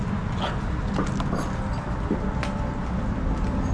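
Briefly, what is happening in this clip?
Dogs chewing raw whole sardines, bones and all.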